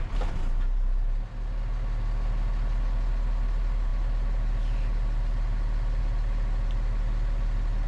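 Mercedes diesel engine of a 2006 Freightliner M2 truck on a warm start: it turns over briefly, catches about a second in, then settles into a steady idle.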